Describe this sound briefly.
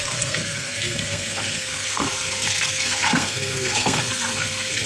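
Kitchen tap running into a sink as whole tilapia are rinsed and rubbed by hand under the stream.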